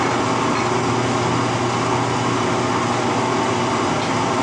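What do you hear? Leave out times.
Steady electric machine hum that holds an even level throughout.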